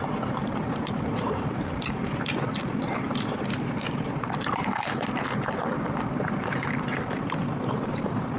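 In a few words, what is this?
food crunching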